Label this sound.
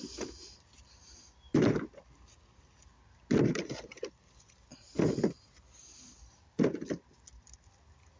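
apples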